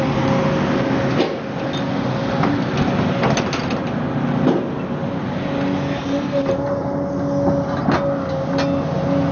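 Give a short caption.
Tracked excavator's diesel engine running under load with a steady whine as it digs a trench, with scattered clanks and scrapes of the steel bucket against stony soil.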